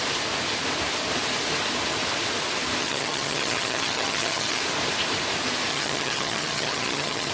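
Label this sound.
stream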